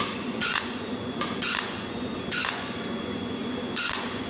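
Cold welding machine's tungsten torch firing its arc in short hissing bursts about once a second, four times, each burst tacking one more spot along the seam in thin sheet metal. A faint steady hum lies underneath.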